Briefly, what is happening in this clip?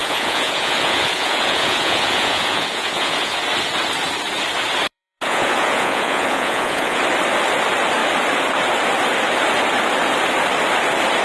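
Heavy rain pouring down steadily onto the road, lawn and hop vines, a dense even hiss of drops.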